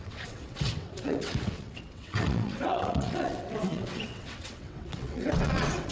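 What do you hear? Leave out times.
A basketball bounces and thuds on a concrete court, with scattered impacts and men's voices calling out across the court.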